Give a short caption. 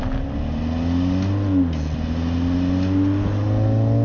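BMW 330e's turbocharged four-cylinder petrol engine accelerating, its note rising through the revs.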